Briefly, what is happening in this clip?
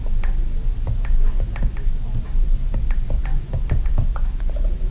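Fingertips tapping on a tablet's glass touchscreen in its stand: a string of light, irregular ticks.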